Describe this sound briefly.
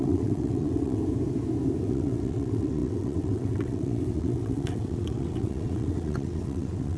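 Steady low rumble.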